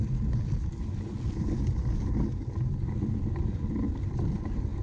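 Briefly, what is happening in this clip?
Steady wind rumble on the microphone of a camera carried along on a cyclocross bike, with scattered sharp clicks and knocks.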